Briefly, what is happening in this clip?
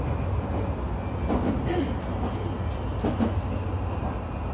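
Running sound of a JR East E131-series electric train: a steady rumble from wheels on the rails with scattered clicks and knocks from rail joints, and a faint high whine from the Hitachi SiC VVVF inverter and traction motors.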